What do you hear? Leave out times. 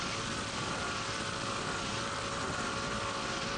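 Race boat's engine running steadily at speed under way, with a constant rush of wind and water over the hull.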